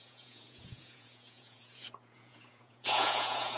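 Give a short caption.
Meng MT-001 gravity-feed airbrush spraying thinned acrylic paint.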